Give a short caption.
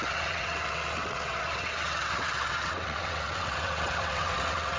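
Board edger's saw blades ripping through a wooden board with a high whine.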